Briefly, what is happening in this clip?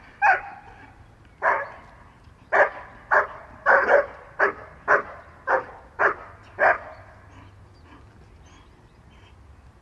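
Young German Shepherd barking at the helper in protection-work training.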